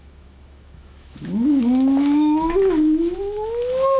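A man's voice holding one long sung note that slowly rises in pitch, starting about one and a half seconds in, over a faint low hum.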